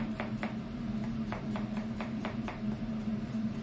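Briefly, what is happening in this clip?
Chef's knife chopping vegetables on a plastic cutting board in fast, even strokes.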